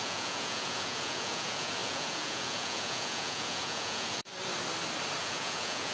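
Heavy rain falling, a steady loud hiss, with a sudden brief break about two-thirds of the way through before it carries on.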